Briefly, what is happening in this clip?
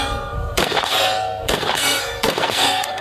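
Bear Creek Arsenal BC-15 AR-15 rifle firing many shots at an uneven pace.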